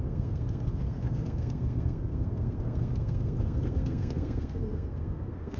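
Pigeons cooing, with light flutters, over a steady low rumble; a sudden burst of noise near the end.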